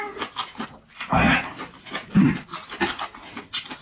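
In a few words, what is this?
cat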